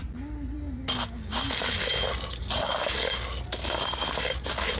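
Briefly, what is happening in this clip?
Aluminium cooking pot and metal utensils clinking and scraping, with dry macaroni tipped from a plate into a pot of water and a ladle stirring the water. The clatter is irregular, with several sharp strikes.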